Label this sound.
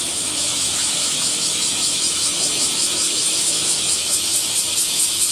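cicadas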